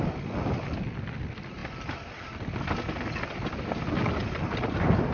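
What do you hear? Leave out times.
2017 Specialized Enduro FSR 29er full-suspension mountain bike descending a dirt and rock trail at speed: tyres on dirt and stones with a constant rattle and clatter of the bike over rough ground, under wind rushing across the helmet camera's microphone.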